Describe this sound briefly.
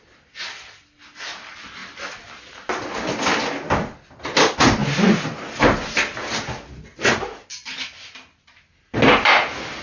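Flat-pack cabinet panels and cardboard packaging being handled: irregular rustling and scraping, broken by several sharp knocks as panels are set down on a table.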